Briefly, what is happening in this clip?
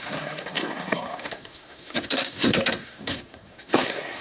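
An arrowed gar thrashing on the bowfishing line beside the boat, splashing at the surface.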